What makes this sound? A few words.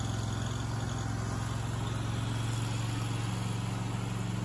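band sawmill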